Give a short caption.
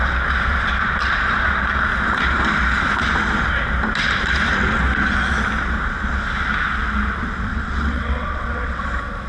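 Ice hockey on an indoor rink.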